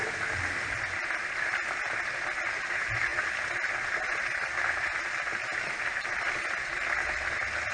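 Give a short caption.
Chicken frying in hot oil: a steady sizzling hiss with faint crackles.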